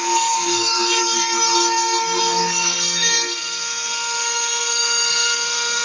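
Dremel rotary tool spinning at a steady high whine as its bit engraves a gear outline into fibreboard on a small CNC machine, with the machine's stepper motors humming at pitches that start, stop and shift as the axes move, mostly in the first half.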